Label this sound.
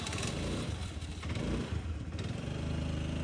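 scooter engine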